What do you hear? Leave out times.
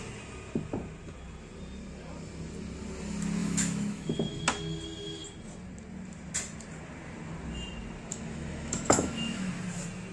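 A motor vehicle passing by.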